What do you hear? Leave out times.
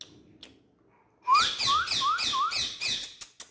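Indian ringneck parrot whistling and chattering in quick chirpy runs. It repeatedly gives short rising whistles, four in quick succession late on.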